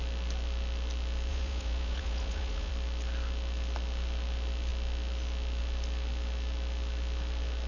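Steady low electrical mains hum, with a few faint clicks scattered through it.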